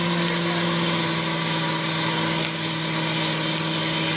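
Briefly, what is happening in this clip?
Twin-turbocharged Cadillac Escalade EXT V8 revving up into a burnout.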